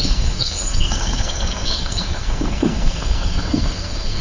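Songbirds calling over a steady low rumble: a run of chirps and a quick trill in the first two seconds, then a thin high note held for about two seconds.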